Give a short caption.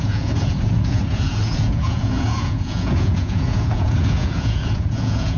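East German-built EL2 electric locomotive heard from its cab while running slowly: a steady, loud low rumble, with scattered sharp clicks and knocks.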